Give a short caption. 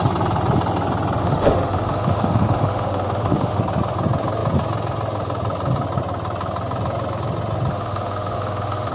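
An engine running steadily at idle.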